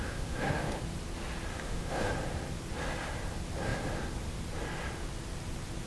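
A man's faint breathing, a few slow breaths in and out while he holds a single-leg forward-tilted balance.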